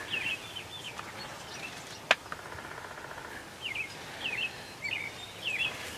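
A songbird sings two bouts of quick repeated high notes, a few seconds apart, over steady outdoor background noise. A single sharp click sounds between the bouts and is the loudest thing heard.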